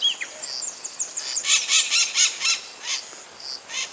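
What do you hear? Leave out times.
A flock of chopi blackbirds calling together in a chorus of quick, sharp whistled notes that slide downward.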